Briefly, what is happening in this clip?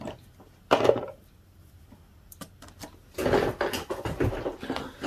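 Hands handling a smartphone and its small parts.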